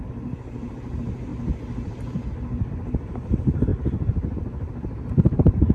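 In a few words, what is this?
ceiling fan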